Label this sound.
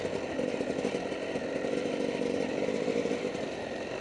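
dirt bike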